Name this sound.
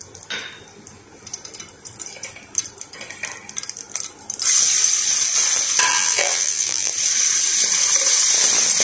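frying onion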